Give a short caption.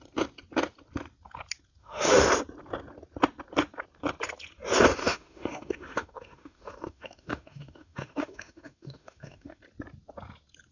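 Close-miked mouth sounds of eating noodles: a steady run of wet chewing and lip-smacking clicks.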